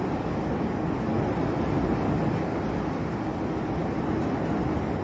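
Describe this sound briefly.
Thunderstorm heard as a steady, even rushing rumble, with no sharp thunderclaps.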